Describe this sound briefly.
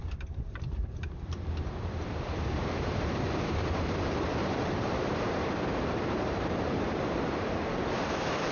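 Low, steady rumble of a Honda N-VAN being driven, heard from inside, with scattered light clicks.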